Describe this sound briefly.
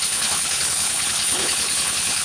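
Engine-driven log sawmill running steadily while a log is fed through it, the engine's hum under a high whine from the saw.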